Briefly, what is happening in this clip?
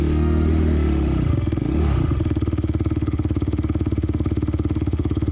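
Dirt bike engine idling steadily, revved up and back down briefly a few times.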